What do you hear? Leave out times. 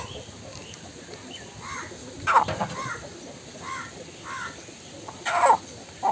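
Chickens clucking in a run of short repeated calls, broken by a few loud squawks.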